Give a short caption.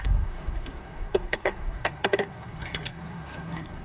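Wind on the microphone and a run of sharp metal clinks from an adjustable wrench on the brass refrigerant line-set fittings as they are tightened, with a steady low hum under the later clinks.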